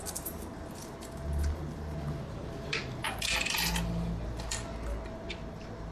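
Loose coins clinking and sliding on a wooden tabletop as they are handled, with a quick run of clinks about halfway through and single clicks around it.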